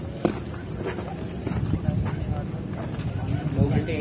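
A bull pawing and scraping at loose sand with its hooves, with scattered sharp knocks. People are talking in the background.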